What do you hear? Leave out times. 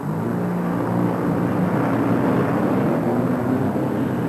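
Motor vehicle engines running in slow traffic.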